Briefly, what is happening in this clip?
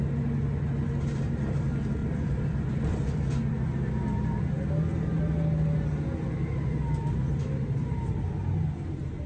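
Cummins ISL9 diesel engine of a 2011 Orion VII 3G transit bus running under way, its engine note rising and falling as the bus drives.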